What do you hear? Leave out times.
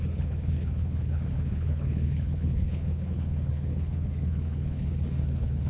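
A city bus's engine idling close by: a steady, unchanging low hum.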